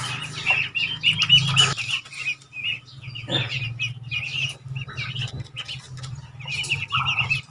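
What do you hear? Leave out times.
Birds chirping in a steady run of quick, high chirps.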